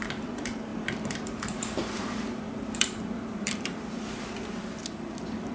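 Scattered small clicks and taps of fingers handling a smartphone's middle frame and a flex cable, the loudest about three seconds in, over a faint steady hum.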